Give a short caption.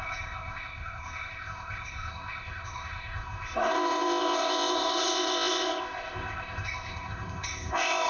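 Union Pacific GE AC4400CW locomotives sounding Nathan K3-family multi-chime air horns in a series of long blasts over the low rumble of an approaching freight train.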